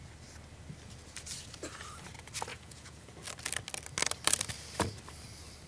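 Papers rustling and a run of sharp clicks and knocks as notes are set down and handled at a podium microphone, loudest about four to five seconds in, over a low steady hum.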